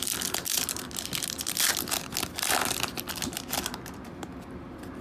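Foil wrapper of a Panini Illusions football card pack crinkling and tearing open in the hands, a dense crackle that dies away about three and a half seconds in.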